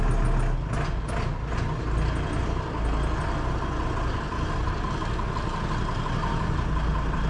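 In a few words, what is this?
tractor engine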